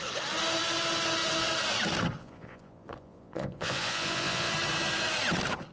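Cordless electric screwdriver with a 7mm socket running twice, about two seconds each, driving in two 7mm mounting bolts. Each run ends with the motor's whine falling as it slows to a stop, and there are a few small clicks between the two runs.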